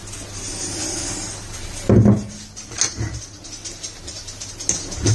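Olive oil pouring softly from a bottle into a glass jar, then a loud knock about one and a half seconds in and a few light clicks of a knife blade against the glass jar.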